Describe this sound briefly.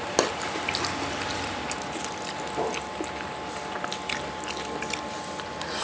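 Close-up eating sounds: Maggi noodles being slurped and chewed.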